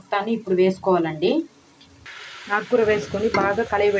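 A person talking over the pan, and about two seconds in a steady sizzle sets in as amaranth leaves (thotakura) fry and are stirred in the hot pan, with the talking carrying on over it.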